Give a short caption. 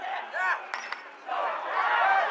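Baseball crowd shouting and cheering from the stands.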